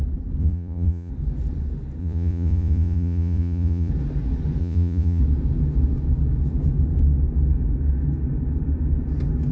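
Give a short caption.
Steady low rumble of a car driving at low speed, its engine and road noise heard from inside the cabin.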